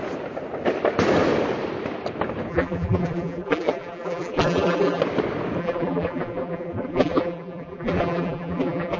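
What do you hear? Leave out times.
Many fireworks going off at once: a near-continuous din of bangs and crackling.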